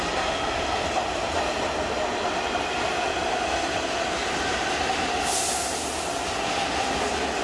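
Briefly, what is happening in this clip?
A New York City Subway A train departing a station.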